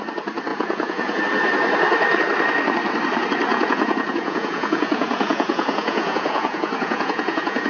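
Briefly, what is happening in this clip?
Two-bladed Bell helicopter hovering with a load slung on a long line: a steady, fast beat of the rotor blades over a constant high turbine whine.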